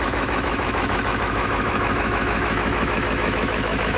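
1997 Ford F-550's 7.3 Power Stroke turbo-diesel V8 idling steadily after a cold start, with rapid, even firing pulses. It is running smoothly, sounding like brand new after three weeks of sitting.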